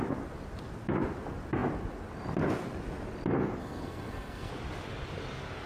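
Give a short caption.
Aerial firework shells bursting.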